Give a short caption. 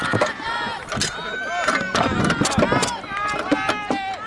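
Crowd shouting and cheering, cut by a run of irregular sharp knocks from sword blows striking shields during a close fight between Thraex gladiators.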